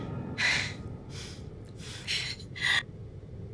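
A person's sharp, heavy breaths, about five in a row, each short and spaced less than a second apart.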